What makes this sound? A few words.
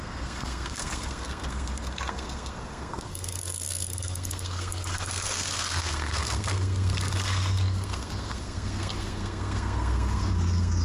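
handling noise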